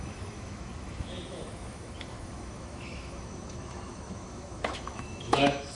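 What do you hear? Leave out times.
Steady outdoor low rumble with faint background chatter.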